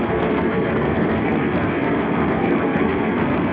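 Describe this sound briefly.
Top-loading washing machine running.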